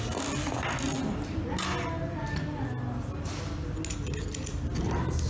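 Hard plastic clicks and rattles as a JetPrime ACC50 handlebar switch housing and its cables are handled and its halves fitted together. A few single clicks come early, then a quick run of sharp ticks in the last couple of seconds.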